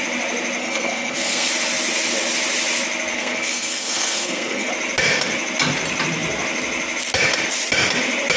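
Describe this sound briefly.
Hammer blows on metal at a vehicle's propeller shaft and star (universal) joint.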